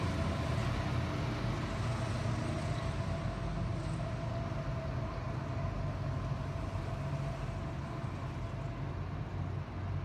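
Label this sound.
go-kart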